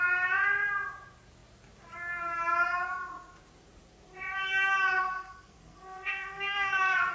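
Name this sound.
cat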